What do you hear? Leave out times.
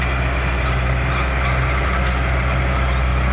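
A steady low mechanical drone with a few faint clicks.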